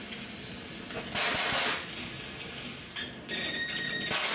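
Cutting torch giving two short bursts of hissing gas, about a second in and again near the end, over a softer steady hiss. The blasts are tests of the torch, whose tips are clogged.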